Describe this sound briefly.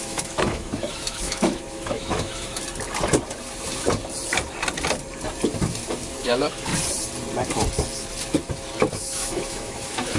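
Small boat's outboard motor running steadily at idle with an even hum, over the slap of water on the hull and scattered knocks on the boat.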